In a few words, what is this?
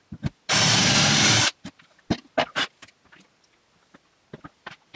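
drill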